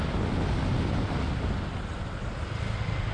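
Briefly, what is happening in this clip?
Motorcycle engine running steadily while riding, most likely the rider's Bajaj Avenger 220, with wind rushing over the microphone.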